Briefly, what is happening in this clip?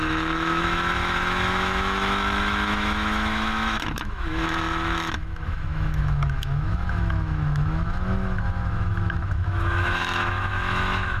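Exhaust note of an Opel Corsa OPC Nürburgring's turbocharged four-cylinder at hard track driving, heard right at the tailpipe: the revs climb again and again, with brief breaks at each upshift, and fall away with wavering dips under braking and downshifts. A steady low rumble of wind and road noise runs underneath.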